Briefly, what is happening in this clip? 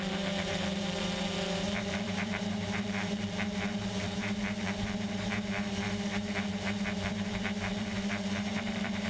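QX450 quadcopter's electric motors and propellers humming steadily, heard close up from the camera mounted on the drone in flight.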